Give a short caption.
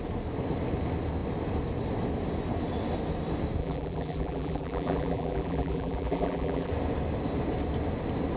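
Steady running noise of a Ferrovie Nord commuter train heard from inside the carriage: the low rumble of wheels on rail at speed, with a few faint clicks.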